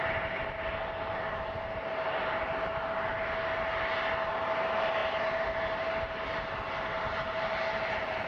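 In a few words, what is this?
jet engine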